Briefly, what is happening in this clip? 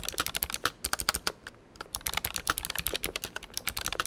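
ASUS ROG Claymore II mechanical keyboard with ROG RX Blue clicky optical switches, typed on fast and continuously in a dense stream of key clicks, with two brief pauses.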